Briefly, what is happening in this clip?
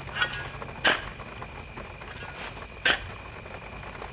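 Steady insect chorus, a high continuous drone.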